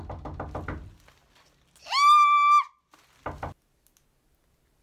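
A loud, high-pitched vocal squeal about two seconds in: it rises, is held for under a second, and stops. Before it comes a quick run of rapid pulsing sounds, and a short low vocal sound follows about a second after.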